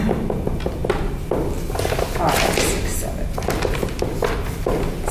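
Scattered light taps and rustles of people handling pencils and workbooks, with a short stretch of faint, low speech near the start and again about halfway through.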